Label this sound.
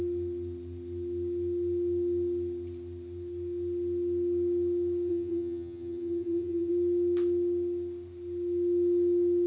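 singing bowl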